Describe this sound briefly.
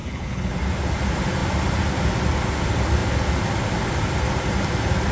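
Gas furnace running with its cabinet door off.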